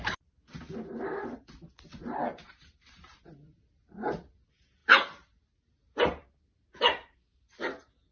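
Small curly-coated puppy barking at its own reflection in a mirrored closet door: a couple of soft, growly woofs, then five sharp yaps about a second apart.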